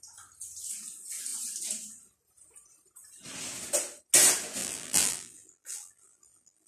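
A pan of chicken and potatoes boiling in broth under a glass lid: the water bubbles and hisses in uneven surges. Two louder surges come a little past the middle.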